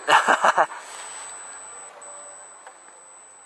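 A few words of speech, then a faint hiss of wind and tyre noise that fades away as the motorcycle slows to a stop in a parking spot. A faint steady high-pitched whine runs underneath.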